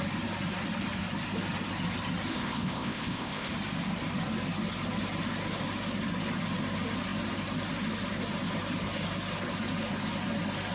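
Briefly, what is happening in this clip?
Steady running water from a stingray pond's water circulation, under a constant low hum.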